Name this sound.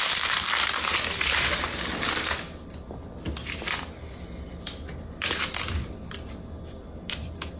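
plastic bag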